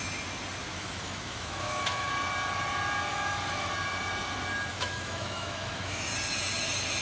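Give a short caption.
Head-and-tailstock welding positioner's drives slowly rotating a large steel frame: a steady low hum.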